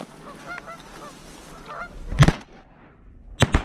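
Geese honking, then a shotgun blast about two and a half seconds in, followed near the end by two more shots in quick succession.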